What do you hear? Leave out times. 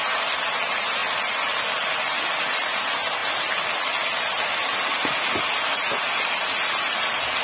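Onion and tomato masala sizzling in hot oil in a steel kadhai.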